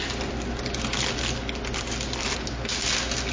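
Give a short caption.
Clear plastic bag crinkling and rustling as hands unwrap a car charger cable, with a sharp click just before it starts.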